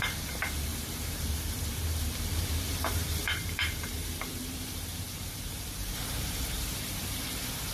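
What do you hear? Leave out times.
Minced pork sizzling in oil in a wok, with a few sharp taps of a utensil against the pan as chopped bell peppers are added.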